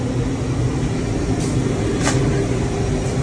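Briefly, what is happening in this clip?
Steady low machine hum and rumble.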